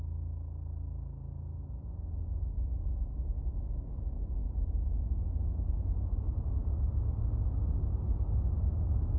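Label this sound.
drone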